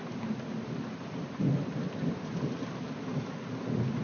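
Steady rain falling, with a low rumble of thunder building about one and a half seconds in.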